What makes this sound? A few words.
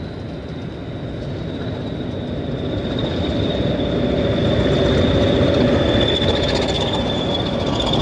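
diesel locomotive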